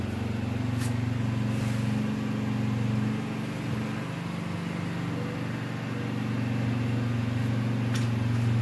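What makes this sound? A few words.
hum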